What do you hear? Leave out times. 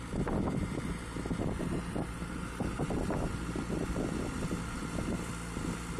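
Tractor engine running steadily under load while pulling a three-bottom moldboard plough through the soil.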